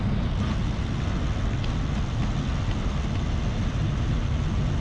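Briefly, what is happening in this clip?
Wind buffeting the microphone of a camera mounted on a moving bicycle, a steady low rumble mixed with tyre noise on asphalt.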